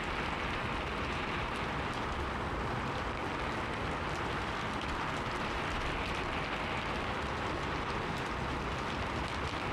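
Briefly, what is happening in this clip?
Rain falling on a rooftop: a faint, steady hiss of drops with scattered individual drop ticks.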